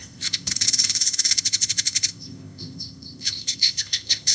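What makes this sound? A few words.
indigobird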